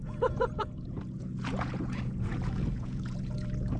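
Water sloshing and lapping against a plastic fishing kayak's hull, with scattered knocks from handling gear aboard, over a steady low hum. A quick run of four short pitched blips sounds about half a second in.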